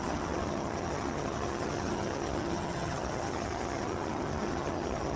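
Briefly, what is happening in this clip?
Steady low hum and hiss with a faint constant tone running through it.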